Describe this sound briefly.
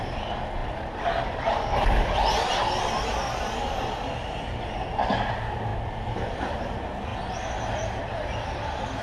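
Radio-controlled short course trucks racing on a dirt track: motor whines rising and falling as they accelerate and brake over the jumps.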